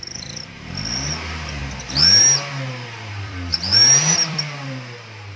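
Honda Freed's engine revved in short blips, with the clip-on turbo whistler on its tailpipe giving a high whistle that rises and falls with each rev. The two strongest revs and whistles come about two and three and a half seconds in, after a fainter one near the start.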